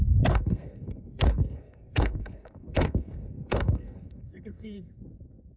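Five single semi-automatic shots from a Grand Power Stribog SP9A3S 9mm carbine, fired at a slow, even pace a little under a second apart, each with a short ring-out. The gun is fed from a Gen 1 straight magazine, which is being tested for weak case ejection.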